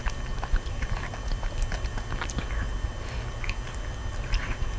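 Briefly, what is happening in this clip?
Biting into and chewing a chocolate-coated ice cream bar, picked up close by a clip-on microphone: many small irregular crackles as the hard coating breaks, over a steady low hum.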